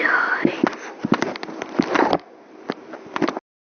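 A person's breathy mouth noises, with a run of sharp clicks and pops and one sliding sound that dips and rises near the start. It cuts off abruptly near the end.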